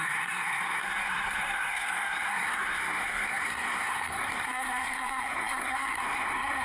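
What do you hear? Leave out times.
Iame X30 125cc two-stroke kart engines at race pace. The pitch climbs slowly along each straight and falls sharply whenever the throttle is lifted for a corner, several times.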